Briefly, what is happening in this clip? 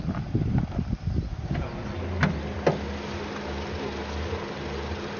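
Scattered knocks and handling sounds.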